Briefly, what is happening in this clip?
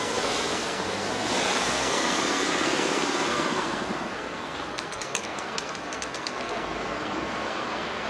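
Seafront road traffic: a steady hiss of passing vehicles.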